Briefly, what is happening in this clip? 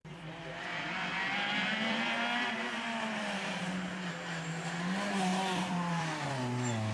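Rally car engines revving hard through a tight hairpin, the engine note rising and falling with throttle and gear changes.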